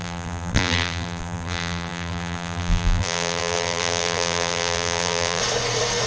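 One sharp knock about half a second in. From about three and a half seconds in, a steady mechanical hum with a low, even tone.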